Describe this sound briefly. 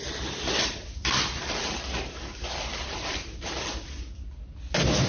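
Plastic courier satchel crinkling and rustling as it is torn open and handled.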